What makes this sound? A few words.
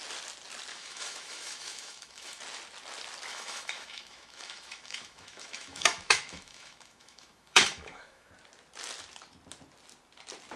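plastic bag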